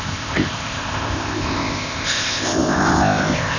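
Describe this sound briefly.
A motor vehicle passing close by over a steady street-traffic background.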